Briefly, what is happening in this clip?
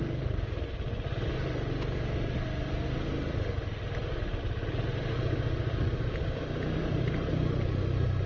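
Motorcycle engine running steadily while the bike is ridden along.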